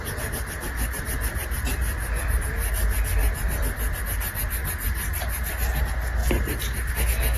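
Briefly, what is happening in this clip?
Coloured pencil rubbing back and forth on paper, colouring in an area of the drawing. It is faint, with a few light clicks and a low rumble underneath.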